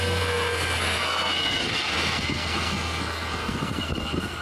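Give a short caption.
Arriva GTW diesel-electric multiple unit passing over the level crossing.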